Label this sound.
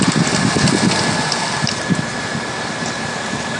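wind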